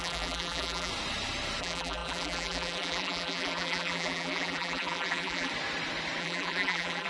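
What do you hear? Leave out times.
Large sawmill band saw running and ripping a teak slab lengthwise into boards: a steady, unbroken machine noise with a faint humming tone.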